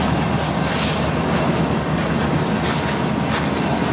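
Freight train of autorack cars rolling past a grade crossing: a steady noise of steel wheels on the rails.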